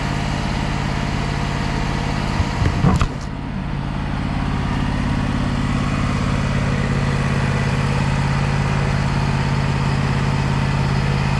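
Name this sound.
sawmill engine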